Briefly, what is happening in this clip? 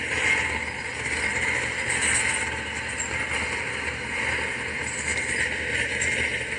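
Freight train of double-stack container cars rolling past, a steady rumble and hiss of steel wheels on rail that grows gradually quieter.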